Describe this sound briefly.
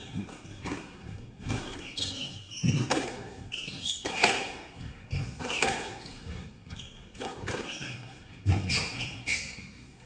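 A fast squash rally.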